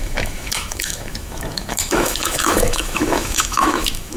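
Close-up mouth sounds of people chewing chicken and dhido: wet chewing with many short, sharp clicks and lip smacks.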